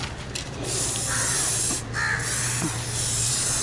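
Aerosol spray-paint can hissing in two bursts of about a second each, with a short pause between them.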